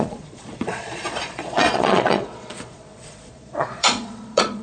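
Sharp metal clanks of steel parts being handled in a hydraulic shop press, the loudest about two seconds in. Near the end a mallet strikes a steel part held in the press a couple of times, leaving a short ringing tone.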